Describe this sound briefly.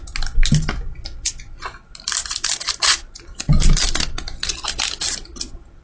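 Trading-card booster packs being opened and their cards handled at a table.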